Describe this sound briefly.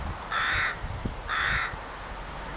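A bird calling with harsh caws.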